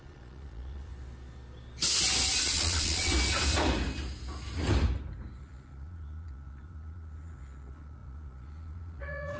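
Keio 7000 series train standing with a low steady hum, then a loud burst of air hiss lasting about three seconds, typical of the pneumatic doors closing. Near the end a brief tone sounds.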